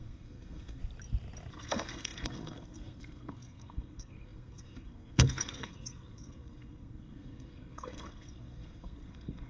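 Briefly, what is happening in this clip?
A hooked bass splashing at the water's surface beside a boat as it is played in and landed.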